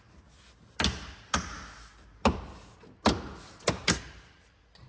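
A car interior trim piece being pried and pulled loose: about six sharp, irregular knocks and clicks over roughly four seconds.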